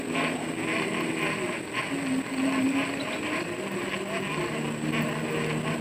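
Steady low drone of a distant engine, its pitch shifting a little now and then, with faint chirps about two a second above it.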